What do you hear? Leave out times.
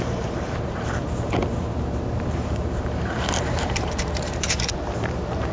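Hands handling and smoothing layers of pinned fabric on a table.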